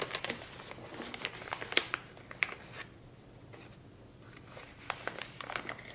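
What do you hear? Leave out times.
Clear plastic gift bags crinkling and rustling as they are handled and closed with a hand-held clip heat sealer, with scattered short sharp clicks and taps.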